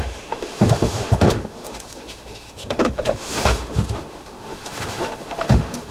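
Scattered knocks, clicks and rustles of handling as a Wi-Fi router and its cables are moved about and hung against a wooden board wall.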